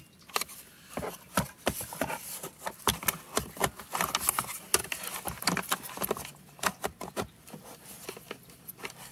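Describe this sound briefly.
Irregular plastic clicks, scrapes and rattles of hands plugging wire connectors back onto a robotic-mower charging station's circuit board and handling its plastic housing.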